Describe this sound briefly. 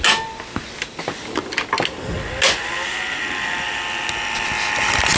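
Sony SL-100 Betamax VCR's tape mechanism at work after power-on: stretches of motor whirring and gear noise broken by sharp clicks as the cassette loads and the tape threads.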